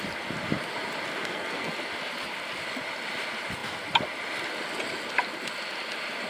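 Steady wind and sea-shore noise, with a couple of sharp knife taps on a wooden chopping board as a lemon is sliced, about four and five seconds in.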